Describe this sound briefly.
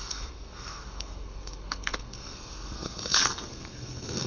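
Utility knife blade slitting clear packing tape along the seam of a cardboard box: a scratchy scraping with crackles and small clicks as the tape parts, and a few sharper clicks.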